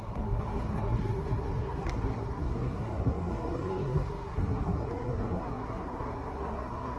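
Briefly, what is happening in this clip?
Wind rumbling on a handlebar-mounted GoPro's microphone, with tyre noise on the road, as a bicycle rides along in a group.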